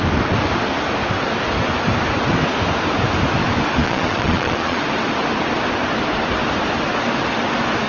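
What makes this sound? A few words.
river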